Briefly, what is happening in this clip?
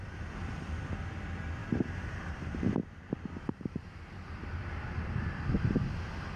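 AGE-30 diesel-electric locomotive idling at a standstill with a steady low hum.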